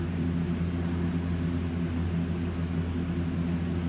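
Steady low hum of a running appliance, an unchanging drone with a few fixed low tones.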